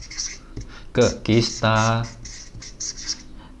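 Marker pen writing on flipchart paper: a run of short scratchy strokes as letters are drawn.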